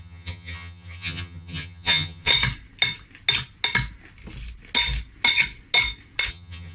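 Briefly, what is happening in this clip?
Metal spoon clinking against a glass bowl of frosted corn flakes and milk as the cereal is stirred and scooped.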